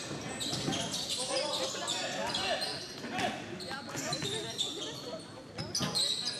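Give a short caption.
Live basketball game sound echoing in a large sports hall: the ball bouncing on the court in irregular knocks, with players' and spectators' voices calling out throughout.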